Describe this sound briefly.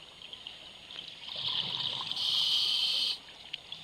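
Scuba diver breathing through an open-circuit regulator: a soft hiss on each inhale.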